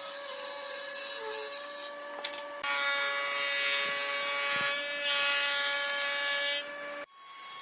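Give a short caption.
Power tools working pine boards in separate runs, each with a steady motor drone.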